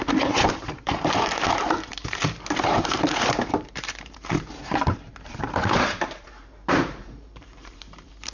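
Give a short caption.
Crinkling and rustling of the plastic wrapping and foil packs of a box of Panini Select trading cards being unwrapped and handled.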